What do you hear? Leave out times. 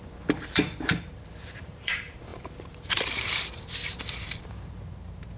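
Hand tools being handled: a spirit level being set down and a tape measure being used.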